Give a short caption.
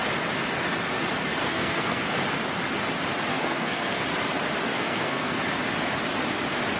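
Ceccato Aquarama Stargate S7 rollover car wash's dryer blowers running, a loud steady rush of air with a faint whine over it, as the gantry travels along the car.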